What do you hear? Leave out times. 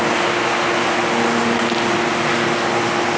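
Plastic push-in clips of a Toyota Tacoma's lower front bumper trim clicking as the piece is worked loose by hand: three short, sharp clicks.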